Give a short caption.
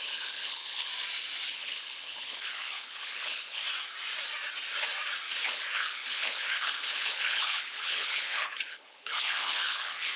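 Construction work on the rabbit house: scattered knocks and taps.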